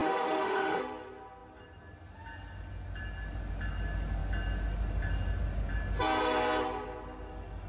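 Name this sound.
train horn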